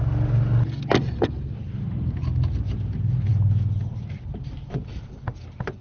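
Chevrolet truck V8 idling steadily with a low, even hum while a Sea Foam treatment runs through it to free a stuck valve. Two sharp clicks stand out about a second in, with small handling ticks after.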